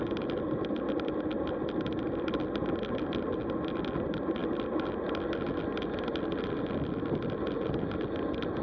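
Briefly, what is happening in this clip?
Steady rush of wind and tyre noise from a road bicycle being ridden, heard on the ride camera's microphone, with scattered light clicks.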